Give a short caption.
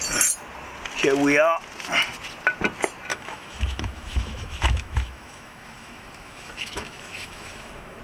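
Hand tools and steel suspension parts clinking and knocking as a car's front lower control arm is worked loose.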